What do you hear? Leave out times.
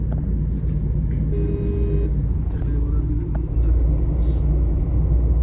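Steady low rumble of a car driving, engine and road noise heard from inside the cabin.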